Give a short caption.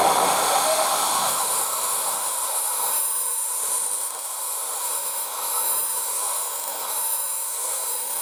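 A bench grinder's wheel grinding a small steel part clamped in a hand vise.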